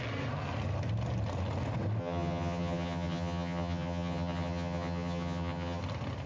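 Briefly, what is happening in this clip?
Top Sportsman drag cars' V8 engines running loud and revving up and down at the strip.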